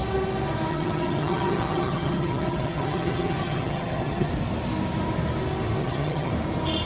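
Tractor convoy passing: a steady low engine rumble with several horns held and sounded over it at different pitches, some coming and going.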